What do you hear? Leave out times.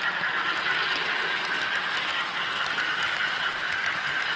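Model railway locomotive pushing a camera-carrying tender along the track.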